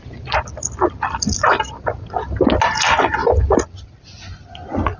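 Close-miked slurping and chewing of a mouthful of rice noodles: an irregular run of wet mouth smacks and clicks that stops about four seconds in.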